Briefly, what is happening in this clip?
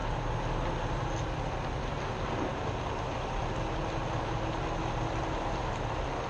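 Semi tractor's diesel engine running as the truck moves slowly, heard through a camera mounted outside the cab: a steady, even noise with no clear changes.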